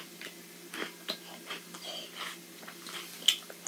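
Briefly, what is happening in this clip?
Close-up chewing and crunching of Oreo cookies, with crisp bites scattered throughout.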